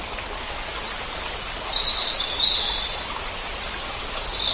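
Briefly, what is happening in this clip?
Small birds chirping and calling, with short high notes and quick pitch glides scattered throughout, over a steady faint hiss.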